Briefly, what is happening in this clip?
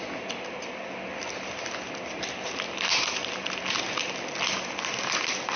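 Plastic being handled.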